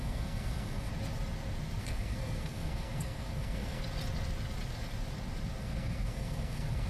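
Steady low rumble filling a car's cabin, with a few faint crunches as a fried doughnut is bitten and chewed.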